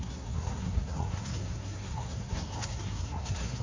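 A bird repeating one short, rising note about twice a second, over a steady low outdoor rumble with scattered faint clicks.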